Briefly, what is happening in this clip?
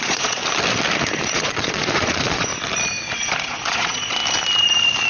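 Clear plastic bag crinkling and rustling in bursts as it is handled and pulled away.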